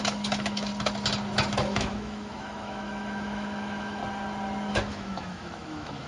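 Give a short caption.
Mack MRU garbage truck's Heil 5000 rear loader packing bulk trash: the engine runs at raised speed to drive the packer hydraulics, with a faint hydraulic whine.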